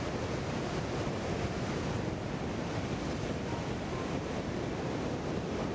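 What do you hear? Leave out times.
Ocean surf breaking and washing over coastal rocks, a steady rush of noise.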